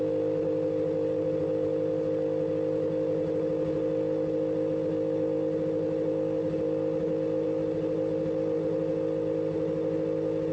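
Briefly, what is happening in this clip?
Radical race car's Suzuki Hayabusa-based inline-four engine running on a chassis dyno, held at a steady speed with an unchanging note.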